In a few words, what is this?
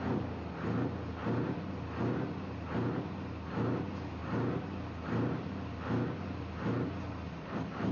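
truck engine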